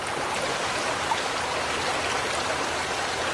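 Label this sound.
stream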